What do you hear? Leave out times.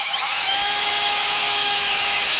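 Brushless cordless SKILSAW TRUEHVL worm drive circular saw crosscutting a pine board. Its blade whine holds steady.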